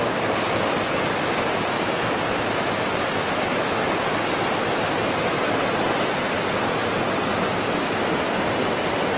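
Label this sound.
river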